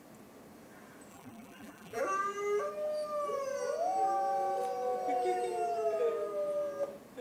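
Wolves howling: several long, overlapping howls that slide slowly in pitch, played back from a video through a lecture hall's speakers. They begin about two seconds in and die away near the end.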